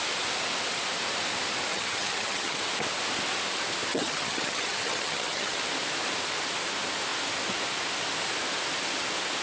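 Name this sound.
waterfall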